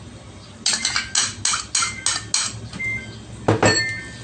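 A quick run of about seven light clinks, roughly three a second, then two more near the end: tableware tapping against a small ceramic bowl as sweet soy sauce is emptied out of it.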